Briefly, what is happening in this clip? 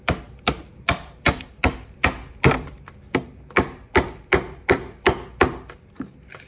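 Rubber mallet tapping a letterpress printing plate down flat onto its base on the press bed.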